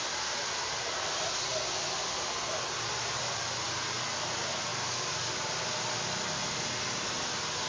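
Handheld hair dryer blowing steadily on a person's hair, a constant even hiss of air.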